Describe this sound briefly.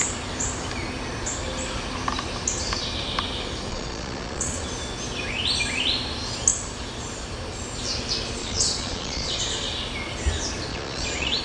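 Wild birds chirping and calling over and over in short high notes, some sliding down or up in pitch, over a steady low outdoor rumble.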